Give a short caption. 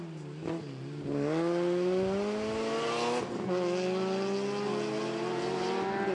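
Peugeot 106 group N 1600 class car's four-cylinder engine revving hard, its pitch rising and falling over and over with quick lifts and gear changes as it is driven through a slalom.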